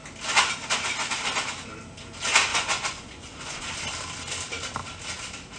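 Plastic bag of pre-chopped onions crinkling and rustling as it is shaken out over a crock pot, in a few bursts over the first three seconds.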